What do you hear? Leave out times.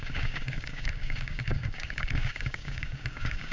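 Mountain bike descending a dirt forest trail at speed, heard from a camera mounted on the bike: a continuous rumble of wind and tyres on dirt, with rattling and knocks as the bike runs over rough ground.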